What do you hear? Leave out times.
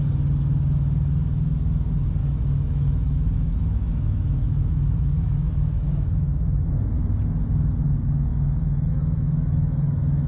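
Semi truck diesel engine idling: a steady low drone with a fine, even pulsing, holding the same pitch throughout.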